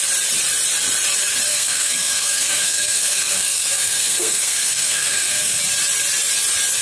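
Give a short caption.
A steady hiss with a faint steady hum underneath. Over it, plastic stretch film gives occasional faint crackles and squeaks as it is pulled off the roll and wrapped around a stainless steel stove.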